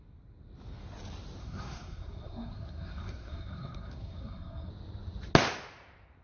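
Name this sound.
firecracker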